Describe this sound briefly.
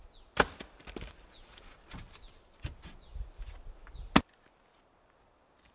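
Pieces of split firewood knocking against wood as they are thrown onto a pile.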